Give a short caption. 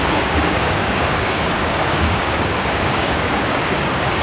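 Waterfall: a steady, unbroken rush of falling water.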